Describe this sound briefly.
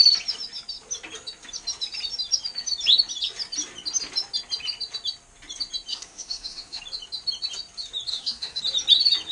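Timbrado español canaries singing in rapid trills and chirps.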